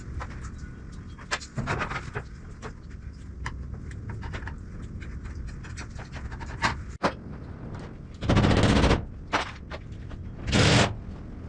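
Cordless impact driver driving screws through a metal ceiling panel: two short bursts of rapid hammering about two seconds apart in the second half, with light clicks and taps of handling before them.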